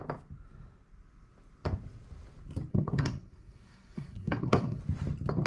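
Drain wrench turning a new tub drain flange down its threads as it tightens, metal grinding and clicking against metal. There is one click about one and a half seconds in, then two longer spells of scraping and clunks.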